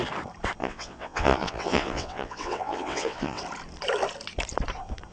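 Water lapping and trickling against the hull of a small boat, with scattered short knocks and clicks.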